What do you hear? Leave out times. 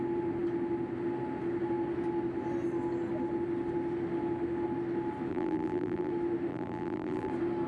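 Steady airliner cabin noise inside a Boeing 787-8 Dreamliner on the ground: a constant hum with two steady tones over an even rush of air.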